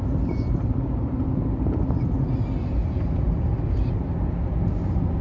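Car driving along a road, heard from inside the cabin: a steady low rumble of engine and tyre noise.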